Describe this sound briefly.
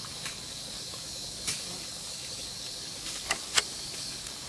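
Steady high-pitched hiss of forest ambience, typical of an insect chorus, with a few faint sharp crackles of dry leaves stirred as the macaques shift on the leaf litter.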